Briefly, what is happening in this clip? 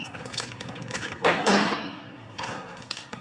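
Handling noises: a run of small knocks and clicks.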